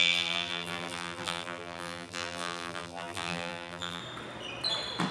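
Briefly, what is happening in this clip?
Table tennis balls clicking off paddles and tables in quick rallies, with several games going at once, among short high sneaker squeaks on the hall floor. Voices murmur in the background.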